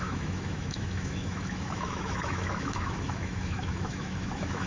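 Steady trickling, running water with a low steady hum, the pond's water flow in the background. Two small sharp clicks, about one and three seconds in, as the capped glass test tube is handled.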